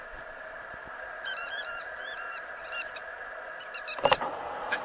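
Squeaky toy ball being chomped in a dog's mouth: a rapid run of high squeaks for about a second and a half, a few more shortly after, then a sharp knock about four seconds in.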